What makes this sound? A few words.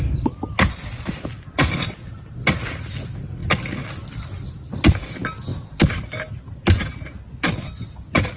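hoe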